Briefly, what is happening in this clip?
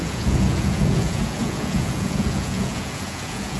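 Heavy rain falling steadily on a tiled patio and garden plants, a constant hiss.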